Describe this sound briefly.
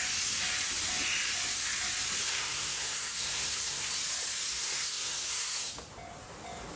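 C61 steam locomotive (4-6-4 Hudson) with its cylinder drain cocks blowing.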